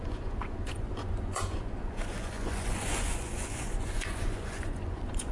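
A person chewing a mouthful of crisp lettuce salad close to the microphone, with scattered small crunches and clicks. About halfway through there is a soft rustle as a paper tissue wipes the mouth.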